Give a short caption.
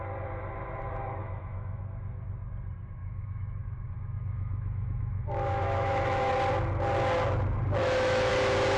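CSX freight train's locomotive horn.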